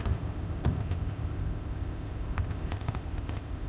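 Computer keyboard being typed on: scattered single keystroke clicks at an uneven pace, a few in quick runs with pauses between them.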